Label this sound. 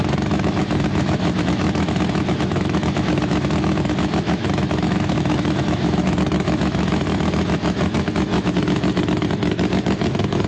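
race car engine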